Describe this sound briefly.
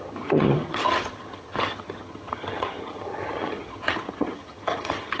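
Scattered clicks and knocks of hands working airbox parts as a new air filter is pressed into place in a Suzuki Bandit 1200's airbox.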